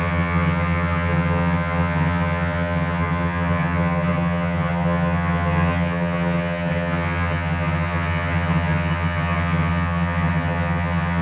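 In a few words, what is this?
forklift engine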